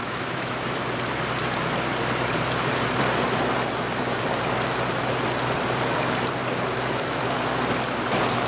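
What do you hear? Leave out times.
Steady rain falling, an even, dense hiss, with a faint steady low hum underneath.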